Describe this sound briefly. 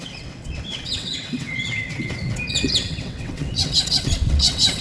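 Small birds chirping.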